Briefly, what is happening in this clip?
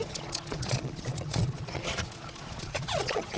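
Hands lashing split banana stems and bamboo together with cord: irregular rustles, creaks and knocks as the stems are pulled and shifted, over a low steady hum.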